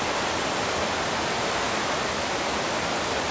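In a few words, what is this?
river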